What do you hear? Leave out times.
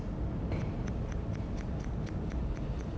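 Hairdressing scissors snipping through a held-up section of long hair.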